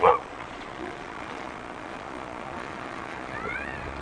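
A dog barks twice in quick succession at the very start, then steady outdoor noise of sea and wind carries on, with a faint rising squeal near the end.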